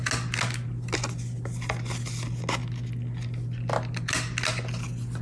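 Handheld corner rounder punch cutting the corners off cardstock: a handful of sharp clicks and snaps with paper handling between them, the loudest pair about four seconds in.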